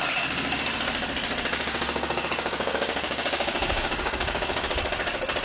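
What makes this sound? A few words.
jackhammer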